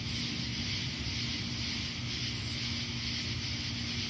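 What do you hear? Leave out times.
Steady high hiss of a night insect chorus.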